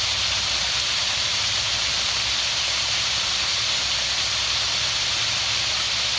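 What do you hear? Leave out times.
Small waterfall on a stream, a steady rush of falling water.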